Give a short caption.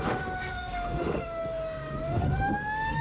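Federal Q mechanical siren on a fire truck, heard from inside the cab.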